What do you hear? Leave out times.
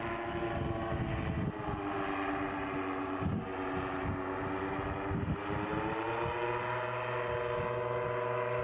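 Paramotor engine and propeller running at high power.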